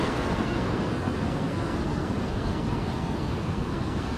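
Rough sea surf and heavy swell breaking over a boulder shore: a steady, dense rushing noise.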